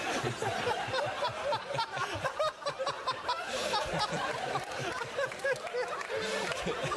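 Studio audience laughing without pause, many voices at once, with the host laughing along.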